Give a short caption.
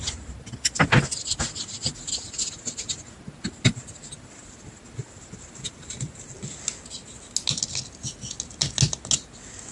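Screwdriver backing out small screws from an old tweeter's faceplate: scattered light clicks and scrapes of metal on metal and plastic.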